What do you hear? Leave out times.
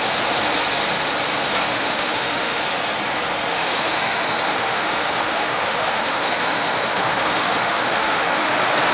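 A coloured pencil hatching on paper: a steady scratching of many quick strokes.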